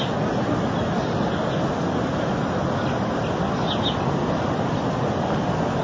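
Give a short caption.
Steady rushing outdoor ambience at a riverbank, with a few short, faint, high bird chirps scattered through it.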